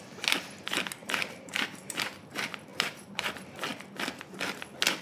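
Hand-twisted pepper mill grinding black peppercorns: a run of short crunching strokes, about two or three a second.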